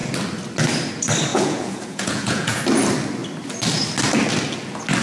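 Volleyballs being passed and players dropping to a gym floor in a diving-pass drill: a string of sharp thuds every half second to a second and a half, each ringing briefly in the hall, with a few short high squeaks.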